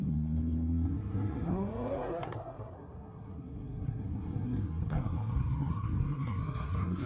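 A car engine revving hard, its pitch climbing for about two seconds and then dropping, followed by tyres squealing steadily in the second half as the car spins its wheels.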